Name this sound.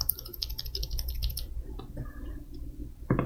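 keyboard switch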